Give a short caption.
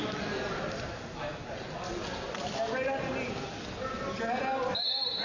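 Voices of coaches and spectators calling out in a large gymnasium hall, echoing, with occasional thumps.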